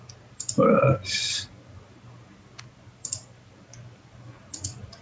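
A few scattered clicks of typing on a computer keyboard, with a brief, quiet voice sound about half a second in.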